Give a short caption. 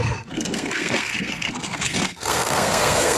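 Diesel engines of a JCB 3DX backhoe loader and a Mahindra Yuvo tractor running, heard in short clips joined together.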